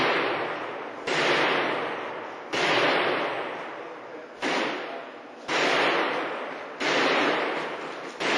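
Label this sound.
hammer on glass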